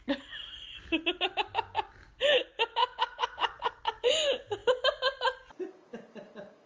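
A person laughing hard in rapid, repeated bursts that stop suddenly about a second before the end.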